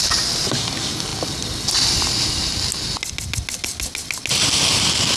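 A plastic squeeze bottle of mayonnaise sputtering out in short hissy squirts. Then a seasoning bottle is shaken over a plate, giving a quick run of about ten clicks, followed by a steady soft hiss.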